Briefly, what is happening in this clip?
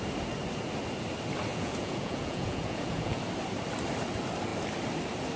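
Steady rush of river water.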